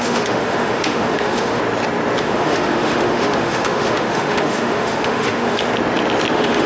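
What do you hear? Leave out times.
Scattered small metallic clicks and ticks of a small screwdriver and screws being worked while a cassette deck's direct drive controller board is taken out.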